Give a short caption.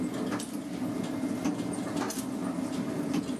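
Bakery dough-moulding machine running steadily, its motor-driven conveyor belt and rollers humming, with scattered clicks and knocks as dough pieces are fed in and rolled out.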